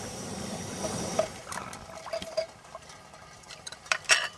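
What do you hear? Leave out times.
Screw-on gas canister camp stove burning under a steel pot with a steady hiss.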